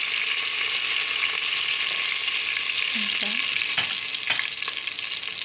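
Whole spices (cumin seeds, cinnamon sticks and curry leaves) sizzling steadily in hot oil in a stainless steel pot, with two sharp ticks about four seconds in.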